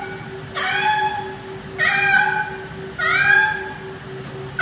Soundscapes > Indoors
Cat In Heat
I have a female cat that in heat. She meow loudly in my home. I record it using my phone.
animals, cat, meow